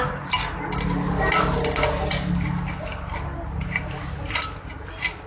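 Irregular sharp metallic clicks and scrapes as a scissors blade is twisted in a mounting hole of a finned aluminium electric-motor housing, reaming the hole wider, with the housing handled between strokes.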